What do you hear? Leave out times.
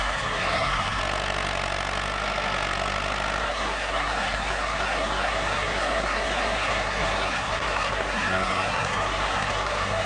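Ford 6610 tractor's four-cylinder diesel engine running steadily under load while pulling a disc plough through dry soil.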